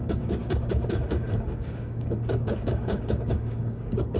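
A coin scraping the coating off a lottery scratch-off ticket in quick back-and-forth strokes, about six a second, with a brief pause about two seconds in.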